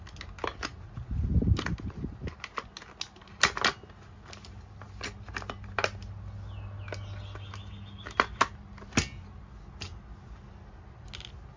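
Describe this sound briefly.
Small plastic and metal clicks, taps and scrapes as a brush-cutter engine's covers and blue plastic shroud are fitted together by hand.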